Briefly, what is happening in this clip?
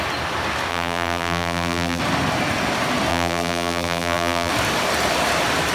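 Model trains rolling on the track of a layout.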